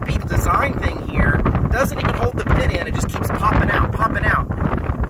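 Strong wind buffeting the microphone: a heavy, gusting low rumble that largely drowns out a man's voice.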